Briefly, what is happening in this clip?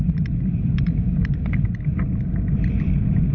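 Wind buffeting the microphone of a camera on a moving bicycle: a steady, loud low rumble, with scattered light ticks.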